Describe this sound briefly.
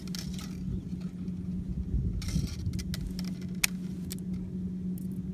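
Light clicks, taps and scrapes of wire and small parts being handled against a PVC pipe, over a steady low hum and rumble.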